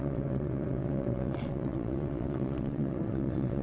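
Fiat Cinquecento heard from inside the cabin while driving along a street: a steady low rumble of engine and road noise.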